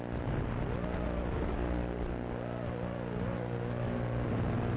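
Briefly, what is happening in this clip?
An FPV quadcopter's brushless motors whining, their pitch gliding up and down with the throttle, heard through the onboard camera's microphone over the analog video link. A steady electrical buzz runs underneath.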